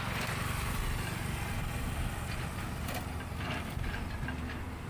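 Steady low engine rumble of machinery or a vehicle at a distance, getting gradually quieter over the first couple of seconds.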